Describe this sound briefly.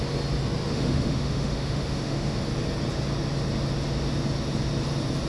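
An R211 subway car running, heard from inside: a steady roar of wheels on rail with a constant low hum.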